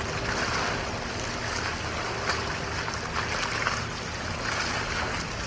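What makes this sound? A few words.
waves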